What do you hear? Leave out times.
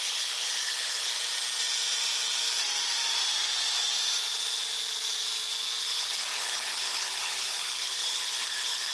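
Electric angle grinder with a thin cut-off disc cutting through rusty steel plate: a continuous high, hissing grind over the motor's whine. The whine sags in pitch when the disc bites harder and recovers several times.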